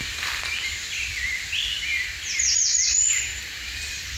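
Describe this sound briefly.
Woodland songbirds singing.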